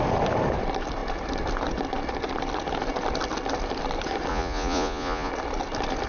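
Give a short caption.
A car passing on a gravel road.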